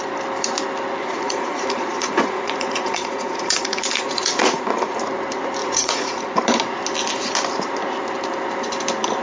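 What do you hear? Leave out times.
Irregular light clicks and taps of small screws and frame parts being handled and fitted by hand while a quadcopter frame is assembled.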